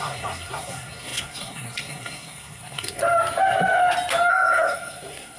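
A rooster crowing once, a single held call of under two seconds about halfway through. A few short clucks come near the start.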